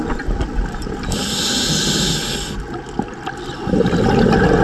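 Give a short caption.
Scuba diver breathing through a regulator underwater.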